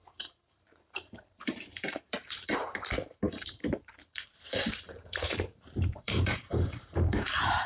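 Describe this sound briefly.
Close-up eating sounds of momo dumplings and soup: chewing, lip smacks and slurps, with spoons and forks on china plates.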